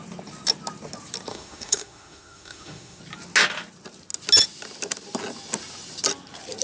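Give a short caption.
Hand tools clinking and knocking on a small motorcycle engine's magneto flywheel as a wrench and flywheel holder are used to loosen it and take it off. The sound is a run of sharp metallic clicks and clanks.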